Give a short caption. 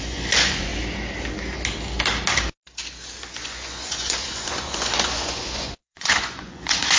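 Close-up handling of iMac packaging: fingernail taps and clicks on the cardboard box, with paper and card sliding and rustling. It comes as about ten short bursts, each broken off by an abrupt cut.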